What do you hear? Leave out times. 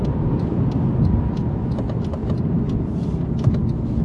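Mercedes-Benz E63 AMG S's twin-turbo V8 heard from inside the cabin, over tyre and road noise.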